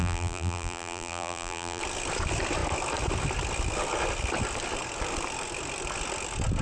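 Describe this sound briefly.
Gravel bike rattling and knocking as it rolls over a rough, rocky dirt trail, its tyres crunching on loose stones.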